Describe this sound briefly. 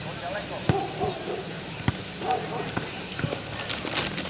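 A footnet ball being kicked, headed and bouncing on a clay court during a rally.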